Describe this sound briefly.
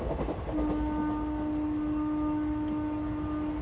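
WAP4 electric locomotive's horn sounding over the steady rumble and wheel clatter of the running ICF coaches.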